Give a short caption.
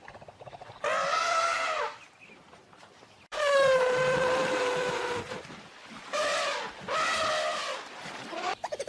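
Elephant calves calling: three drawn-out calls.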